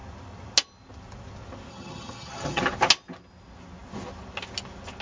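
Wrench and socket on the crankshaft nut of a Daihatsu DL52 turbo diesel, worked by hand to turn the engine over: a sharp metallic click under a second in, a rattling scrape about halfway that ends in a loud click, then a few fainter clicks.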